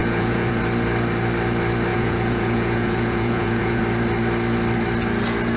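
Small electric vacuum pump running with a steady hum, slowly drawing a deep vacuum on the sealed drums; a faint click about five seconds in.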